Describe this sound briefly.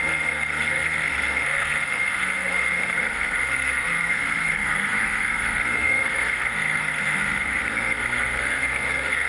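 Yamaha WR450F's single-cylinder four-stroke engine, fitted with an Akrapovič exhaust, running as the enduro bike is ridden, its pitch rising and falling again and again with the throttle. A steady hiss runs underneath.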